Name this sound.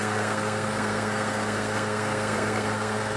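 lawnmower engine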